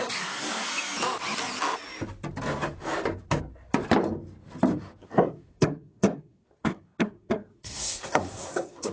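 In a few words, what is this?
cordless drill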